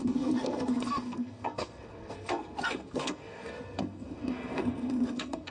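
Recoil pull starter of a Tecumseh lawnmower engine being pulled by hand to turn the engine over for a compression check, twice, with clicks and knocks between the pulls. The engine shows good compression.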